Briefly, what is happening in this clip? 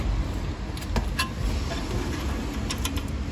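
A few faint, light metallic clicks and taps as small steel nuts and washers are handled and fitted by hand onto the knuckle arm studs, one click ringing briefly, over a low steady background rumble.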